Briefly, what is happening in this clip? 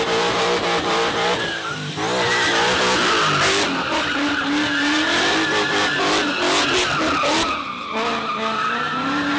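ProCharger-supercharged Ford Mustang GT (S550) V8 with full headers and straight-through exhaust doing donuts. The engine revs up and down at high revs while the rear tyres squeal in the spin.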